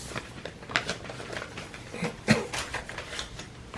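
Irregular clicks, taps and light rustles of things being handled, with the loudest knock about two and a half seconds in.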